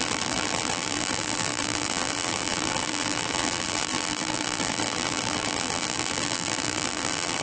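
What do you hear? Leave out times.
Welding arc of an automatic pipe welding tractor's torch burning steadily along a pipe joint: a constant hiss with a steady hum beneath it.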